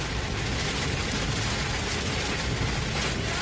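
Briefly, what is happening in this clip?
Heavy rain falling on a moving car's windshield and body, over a steady low rumble of tyres on the wet road and the engine, heard from inside the cabin.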